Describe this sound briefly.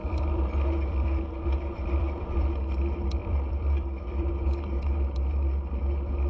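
Steady vehicle engine drone while riding through city traffic, with heavy low wind rumble on the GoPro's microphone and a few faint clicks.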